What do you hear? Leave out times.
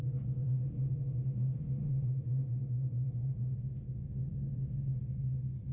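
Passenger train running, heard from inside the carriage: a loud, steady low rumble, with scattered clicks and brief high squeaks from the running gear.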